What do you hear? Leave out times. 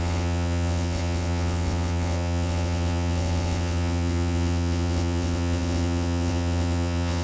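Hitachi crawler excavator's diesel engine running steadily with a deep hum, with a higher steady tone that comes and goes.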